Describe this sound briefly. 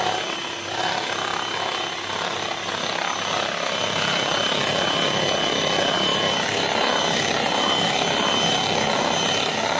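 Electric hand mixer running steadily at speed, its metal beaters whipping egg whites in a bowl, a constant motor whine over a whirring churn. The whites are being beaten to a fluffy, foamy stage.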